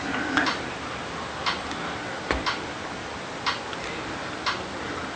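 A clock ticking faintly and evenly, about once a second. Light handling of small metal gun parts is heard with it, including a soft knock about two seconds in.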